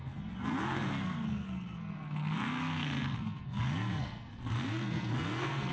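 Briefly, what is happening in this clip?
Mega truck engine revving hard over and over, its pitch swinging up and falling back in repeated swells as the truck tears around the dirt.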